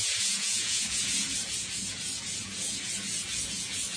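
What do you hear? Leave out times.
Chalkboard being wiped with a duster.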